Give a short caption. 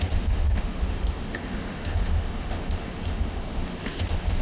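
Computer mouse clicking at an irregular pace, single clicks scattered through, over a low rumble from the desk.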